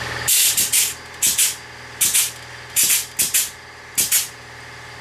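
Grease gun pumping grease into the grease fitting of a new aftermarket ball joint, a short hissing spurt with each stroke, about one a second.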